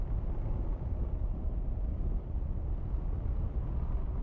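Riding noise from a Hero Xpulse 200 motorcycle at speed: a steady wind rumble on the microphone over the running single-cylinder engine.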